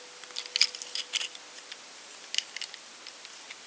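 Small plastic clicks of a Transformers Mechtech Bumblebee toy figure's parts being worked by hand during transformation: a few faint clicks a little under a second in and again around two and a half seconds.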